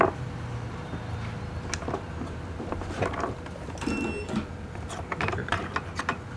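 Hot air rework station blowing on a CPU reballing stencil, its fan whirring steadily as the solder paste is melted into balls, with scattered light clicks and taps.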